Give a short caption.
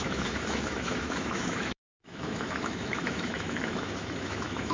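Kakara pitha deep-frying in hot oil: a steady sizzle and bubbling with small sharp crackles, as the pithas puff up and float. The sound drops out abruptly to silence a few times for a moment.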